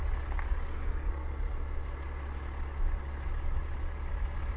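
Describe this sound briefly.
Semi-trailer truck's diesel engine idling steadily.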